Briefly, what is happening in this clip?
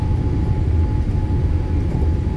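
Steady low rumble of an airliner after landing.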